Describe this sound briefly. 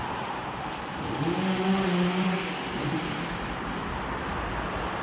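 Steady road-traffic noise heard inside a concrete pedestrian underpass.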